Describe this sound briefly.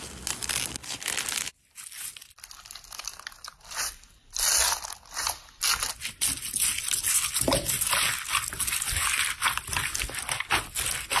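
Slime and soft clay squeezed, pressed and torn apart by hand, giving irregular crackling, crunching and tearing sounds in a run of short bursts with brief pauses.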